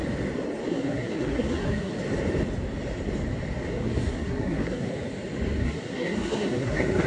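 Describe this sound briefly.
Norfolk Southern double-stack intermodal train rolling past at speed: a loud, steady rumble and clatter of the car wheels on the rails.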